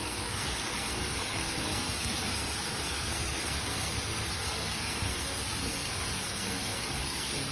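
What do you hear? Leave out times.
Chopped ridge gourd and grated coconut sizzling steadily in oil in a kadai while a wooden spatula stirs them.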